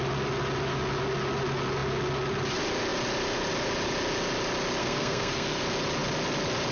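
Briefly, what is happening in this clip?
Steady drone of the AC-130U gunship's four Allison T56 turboprop engines and propellers, heard inside the cabin, with a low hum running underneath.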